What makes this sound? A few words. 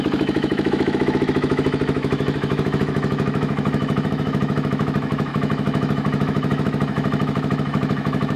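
ATV engine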